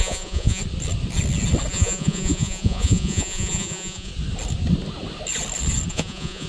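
Ultralight spinning reel's drag ratcheting in repeated spurts as a hooked milkfish pulls line out against it.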